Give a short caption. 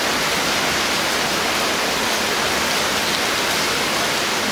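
Torrential typhoon rain falling hard and steadily, an unbroken hiss with no letup.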